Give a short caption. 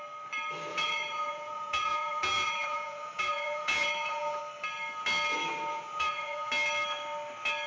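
Narrow-gauge steam locomotive's bell ringing over and over, one stroke after another, as the train rolls past. Its tone hangs on between strokes, and the wheels clatter underneath.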